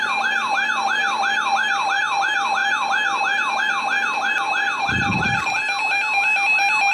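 NOAA weather alert radio sounding its tornado-warning alarm: a rising siren whoop repeating about three times a second over a steady high tone. A single dull bump comes about five seconds in.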